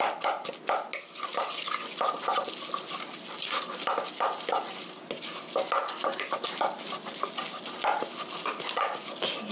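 Wooden spatula stirring ground pork in a stainless steel mixing bowl, with irregular knocks and scrapes against the metal. The seasoned meat is being worked until it turns sticky.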